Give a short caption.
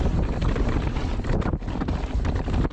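Wind rushing over a rider-worn camera's microphone on a downhill mountain bike at speed, over the rumble of the tyres and bike on a rough dirt trail. The noise is steady and loud, with brief dips.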